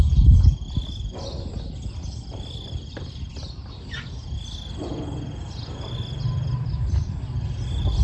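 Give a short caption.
Insects buzzing and trilling steadily in the grass.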